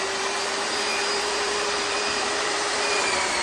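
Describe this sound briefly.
Magnetic-base drill press starts up and bores through a steel plate into a truck frame rail.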